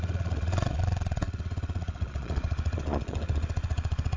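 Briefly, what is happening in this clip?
Honda H'ness CB350's single-cylinder engine idling steadily through its stock chrome exhaust.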